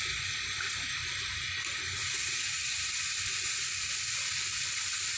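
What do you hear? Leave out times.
Minced-meat gola kebabs sizzling in a few spoonfuls of hot cooking oil on a tawa.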